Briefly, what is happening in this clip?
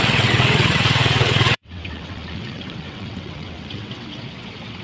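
Street noise on a flooded road.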